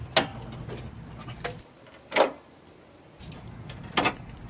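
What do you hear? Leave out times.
A scattered series of sharp clicks and knocks from hands handling parts and tools.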